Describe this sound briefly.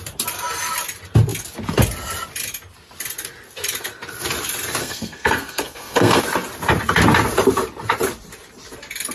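Irregular metal knocks, clanks and scraping from hand work on a partly dismantled boat engine.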